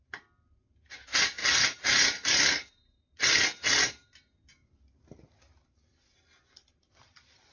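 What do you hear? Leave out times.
Nuts being tightened on a steel wheelbarrow frame with a ratchet spanner, clicking rapidly in bursts.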